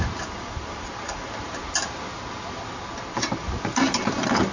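Metal parts of a UHF grid aerial clicking and knocking as they are handled and taken apart: a few separate sharp clicks, then a busier run of knocks and rattles over the last second and a half, the sharpest about four seconds in.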